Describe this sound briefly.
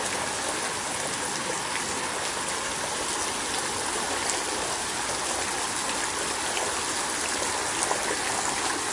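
Heavy rain falling steadily on trees, plants and the ground, a constant hiss with no letup.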